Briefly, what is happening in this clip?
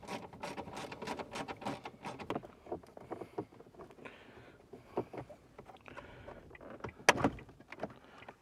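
Small clicks, scrapes and rattles of plastic dashboard trim on a 2010 Ford Fiesta being worked loose by hand and with a plastic trim tool.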